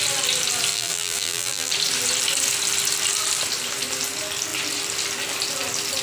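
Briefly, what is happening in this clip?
Marinated chicken pieces deep-frying in hot oil in a large kadhai.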